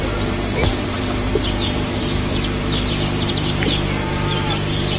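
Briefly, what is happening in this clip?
Small birds chirping in short, high, scattered notes over a steady low hum.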